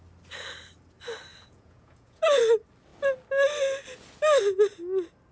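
A person crying: two sharp breaths drawn in, then from about two seconds in, high, wavering sobbing cries broken by catches of breath.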